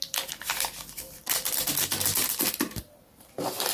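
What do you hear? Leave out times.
Small sachet of baking powder crinkling and rustling as it is torn open and emptied, in several short bursts.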